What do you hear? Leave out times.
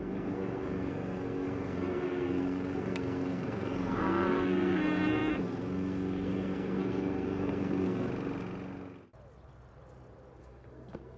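Scottish Highland cattle mooing.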